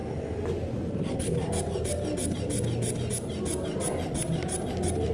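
Rubber inflation bulb of a blood pressure cuff squeezed over and over, starting about a second in: short hissing puffs of air, about three a second, pumping up the cuff.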